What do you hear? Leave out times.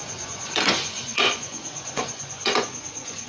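A handful of sharp clinks of a metal pot and kitchen utensils.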